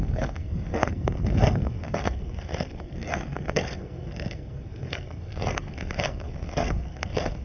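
Footsteps crunching on loose rock and gravel, irregular short crunches, over a steady low rumble.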